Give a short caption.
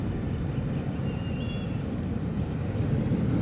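Small waves breaking and washing up a sandy beach.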